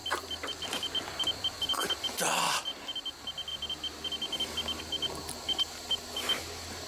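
A steady low hum under an uneven string of short, high-pitched peeps at one fixed pitch, with one brief loud rush of noise about two and a half seconds in.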